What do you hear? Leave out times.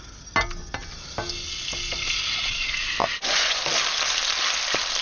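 Raw chicken frying in oil in a non-stick pan on a portable gas stove. The oil starts to sizzle as it heats, with a few knocks of utensils on the pan.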